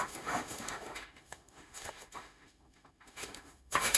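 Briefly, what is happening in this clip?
African grey parrot scratching and digging through seed mix on newspaper at the cage bottom: irregular bouts of crinkling paper and scattering seeds, with short pauses between them.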